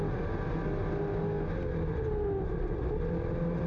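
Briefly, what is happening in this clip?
IMCA Sport Mod dirt-track race car's V8 engine running hard on track, its engine note rising and falling as the throttle is worked.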